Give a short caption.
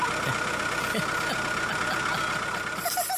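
Steady truck-engine running sound for a toy dump truck, with scattered small clicks and knocks.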